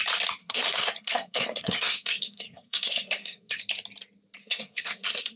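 Typing on a computer keyboard: a run of quick, irregular keystrokes with short pauses between bursts.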